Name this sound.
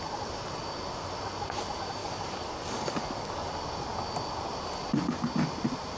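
camera handling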